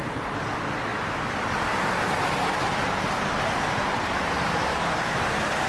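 Road traffic: passing cars' tyre and engine noise, growing louder about two seconds in.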